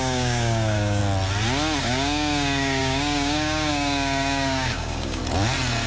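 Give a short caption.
Husqvarna 435 X-Torque two-stroke chainsaw at full throttle bucking firewood, its pitch dipping and recovering again and again as the chain loads up in the cuts.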